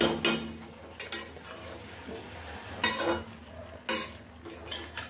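A metal spatula scraping and clanking against the sides of an aluminium kadai as chopped greens are stirred and turned, in irregular strokes that come in small clusters.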